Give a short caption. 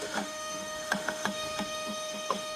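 A small handheld vacuum cleaner runs with a steady whine, sucking dust and debris out of a pellet grill's pellet box. Scattered clicks and rattles come and go as it works.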